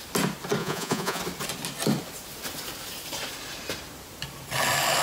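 A few light knocks and clatters of handling in the first two seconds, then, near the end, the tines of a hair pick scraping across a wet, paint-covered canvas in one steady stroke of under two seconds.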